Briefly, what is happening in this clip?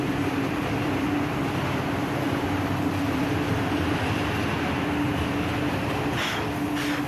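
Three-spindle woodworking CNC router running, with a steady machine hum and the noise of its spindle cutting a wood panel.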